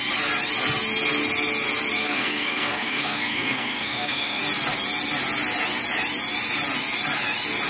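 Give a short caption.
Handheld electric rotary tool running steadily at high speed, its bit grinding and carving the dry deadwood of a bonsai trunk.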